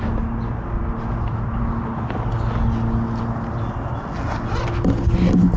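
Wind rumbling on a small camera's microphone, with a faint low hum that comes and goes and a single knock about five seconds in.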